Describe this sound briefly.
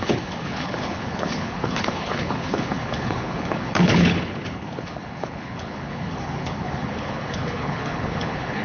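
A few clicks and knocks.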